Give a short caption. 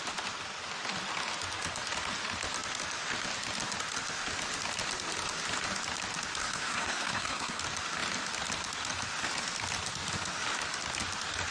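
HO-scale model trains rolling across a model truss bridge on KATO Unitrack: a steady rattling clatter of small metal wheels on the rails, dense with fine clicks.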